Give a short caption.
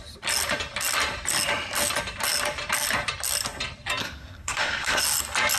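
Ratchet socket wrench clicking in quick back-and-forth strokes as the nuts on a reverse osmosis column's stainless top plate are run down and snugged, not torqued.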